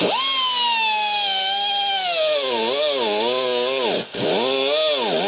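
Pneumatic cut-off wheel running loud, grinding through rusted steel at the exhaust flange behind the catalytic converter, throwing sparks. Its high whine sags in pitch and wavers as it cuts, drops out briefly near the end, picks up again and then cuts off suddenly.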